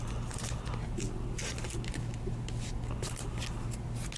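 A trading card being handled with a clear plastic sleeve and set down on a stack of cards: scattered light plastic rustles, slides and small taps, over a low steady hum.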